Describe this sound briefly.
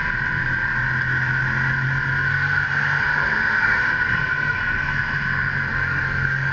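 Modified race car's carbureted engine running hard at racing speed, heard close up from the hood.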